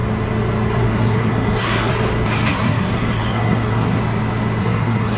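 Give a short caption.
Steady low machine hum.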